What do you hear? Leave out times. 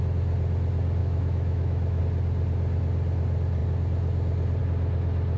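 Tugboat's diesel engine running steadily under load while towing a barge: a loud, constant low drone with steady higher tones above it.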